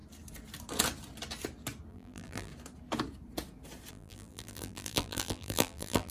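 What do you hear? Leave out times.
A deck of tarot cards being shuffled and handled.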